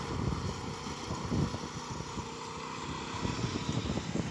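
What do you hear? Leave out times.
Engine of a concrete power trowel running steadily while it smooths a fresh concrete slab.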